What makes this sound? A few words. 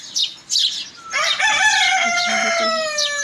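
rooster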